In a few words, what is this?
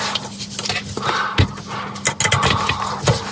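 spanner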